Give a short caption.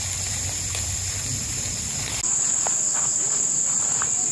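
Steady, high-pitched chirring of insects in a tropical campsite.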